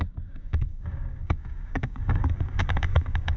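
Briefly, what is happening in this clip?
Enduro mountain bike rattling and clattering down a rough dirt singletrack, with many sharp knocks, under a steady low rumble of wind buffeting on a helmet-mounted camera's microphone.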